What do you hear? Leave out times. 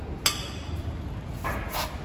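Abrasive pad scrubbing a car's bare wheel hub with quick rubbing strokes, cleaning it before a wheel spacer goes on. After a break, several short hissing spray bursts from an aerosol can of cleaner aimed at the hub.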